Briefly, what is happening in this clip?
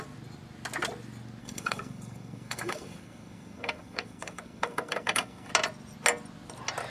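Sharp, irregular clicks in quick clusters as a Craftsman mower's small engine is turned over by hand during a spark test, with the spark plug grounded against the engine to check a suspect ignition coil.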